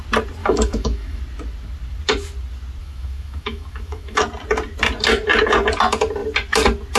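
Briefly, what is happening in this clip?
Hands handling small hydraulic hoses and metal fittings at the boom pivot of a scale-model hydraulic excavator.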